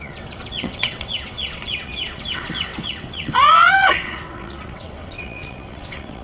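High-pitched animal calls: a quick run of short falling chirps, then one louder rising squeal about three and a half seconds in.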